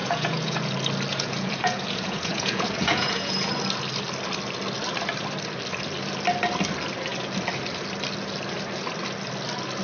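Wooden spoon knocking and scraping against clay handi pots while wet curry is ladled from one pot into the other: a handful of sharp clicks and a soft slopping over a steady hiss and low hum.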